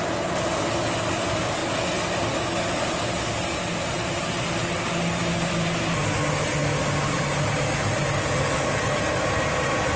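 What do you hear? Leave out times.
Boeing 737 airliner jet engines running.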